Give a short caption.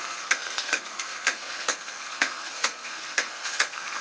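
Homemade DVD-drive crawler robot running.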